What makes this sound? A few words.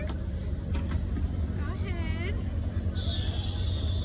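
boat engine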